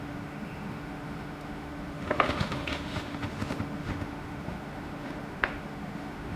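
Paper leaflet rustling and crinkling in the hands for a couple of seconds, then a single sharp tap, over a faint steady hum.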